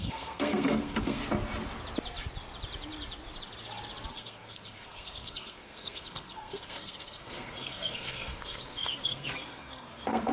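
Small birds singing outdoors: repeated runs of short, high chirps and quick trills, with a few brief rustling strokes about half a second in and again near the end.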